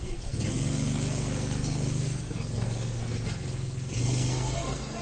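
A motor vehicle engine running close by: a steady low drone that drops in pitch a little under halfway through and rises again later, over general street noise.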